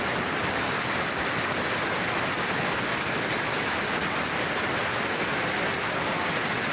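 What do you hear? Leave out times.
Fast mountain river rushing over boulders in white-water rapids: a loud, steady rush of water with no let-up.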